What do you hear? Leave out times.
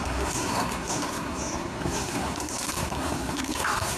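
Handling noise from a cardboard box wrapped in clear plastic film being held and turned over in the hands.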